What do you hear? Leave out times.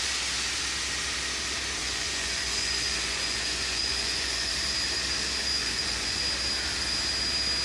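Train air brakes hissing.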